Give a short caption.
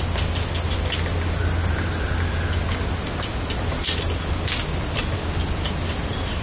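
A steady high-pitched insect trill, typical of autumn crickets.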